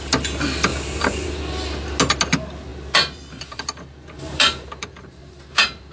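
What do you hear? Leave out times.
Steel combination wrench clinking against a nut and the metal bracket of a truck's hydraulic cab-tilt cylinder while being fitted and worked on the nut: a series of sharp metallic clicks at irregular intervals, a few ringing briefly.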